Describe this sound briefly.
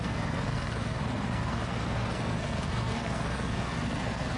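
Sikorsky S-76 helicopter running on the ground with its rotors turning: a steady rotor and engine din with a thin high turbine whine over it.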